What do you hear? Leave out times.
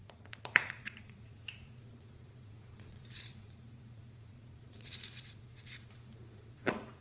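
Hands handling small hard plastic containers: a few sharp plastic clicks and snaps with brief rustles between them.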